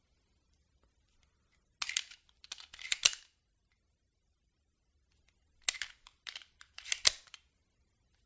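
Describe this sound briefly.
Handling noise of a Springfield Armory 1911 Lightweight Operator pistol and two spare stainless magazines loaded with snap caps, during tactical reloads.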